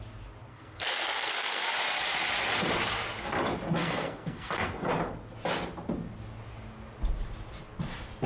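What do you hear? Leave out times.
Scattered knocks and clatter of handling.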